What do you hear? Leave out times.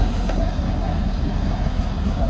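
Ford F-350 pickup truck idling steadily, a low even engine hum.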